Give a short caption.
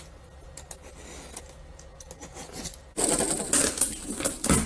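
A box cutter scraping and clicking along the packing tape on a cardboard box.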